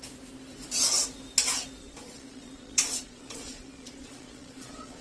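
A metal spatula stirring and scraping cauliflower pieces in gravy around a kadai, in a few separate strokes about a second in, again shortly after, and around three seconds in, over a low sizzle of the simmering curry. A steady hum runs underneath.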